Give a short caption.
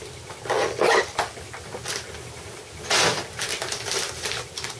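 Swim-ring packaging being handled and unwrapped: plastic and cardboard rustling and crinkling in irregular bursts.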